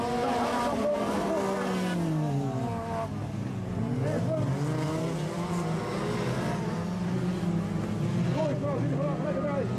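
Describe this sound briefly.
Several race cars' engines revving on a dirt track, their pitch sweeping down and up again as they lift off, accelerate through the gears and pass by.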